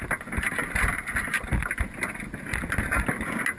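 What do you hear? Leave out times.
Underwater sound inside a crab pot full of Dungeness crabs: a steady watery hiss with many small clicks and scrapes, typical of crab shells and legs knocking against each other and the wire mesh.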